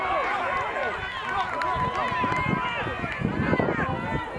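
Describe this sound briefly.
Many overlapping voices of rugby players and sideline spectators shouting and calling across the field.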